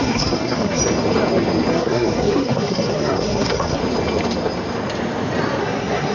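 Steady metallic rumble and rattle of the Vienna U-Bahn underground, with a few clicks. A thin, high squeal holds from just after the start until about five seconds in.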